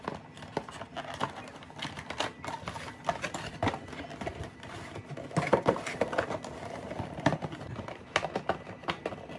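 Cardboard packaging and a bicycle shifter being handled: a run of irregular light clicks, taps and rustles, with a few louder knocks scattered through.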